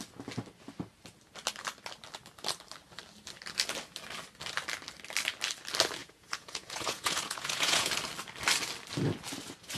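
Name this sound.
plastic packaging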